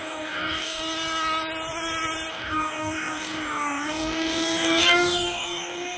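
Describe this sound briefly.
Small nitro engine of a radio-controlled car running at high revs as the car drives about, holding a steady high pitch for long stretches.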